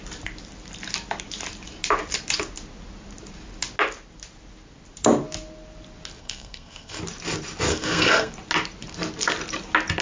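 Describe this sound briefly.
Kitchen knife slicing raw pork neck on a wooden cutting board: rasping sawing strokes through the meat, broken by irregular sharp knocks as the blade meets the board.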